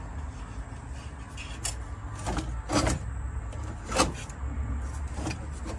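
Hands working small plastic bulb holders and wiring at the back of a car's instrument panel: scattered clicks and knocks, the sharpest about two and a half and three and a half seconds in, over a low steady rumble.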